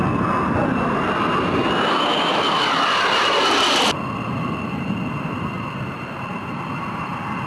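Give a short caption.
Jet noise from an F-22 Raptor's twin Pratt & Whitney F119 turbofans.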